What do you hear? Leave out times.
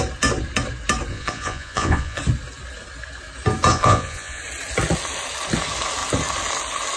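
A cooking utensil knocking and scraping irregularly against a nonstick pan as ground-chicken keema with potatoes is stirred.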